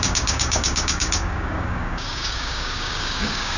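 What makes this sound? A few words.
frying food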